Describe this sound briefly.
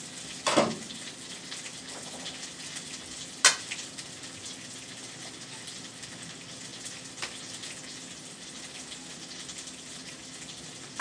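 Chicken frying in a pan with a steady sizzle, under irregular clinks and scrapes of a spoon stirring green beans and sauce in a metal mixing bowl.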